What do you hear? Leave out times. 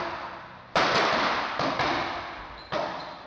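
Boxing gloves smacking into focus mitts in a series of sharp punches, some in quick pairs.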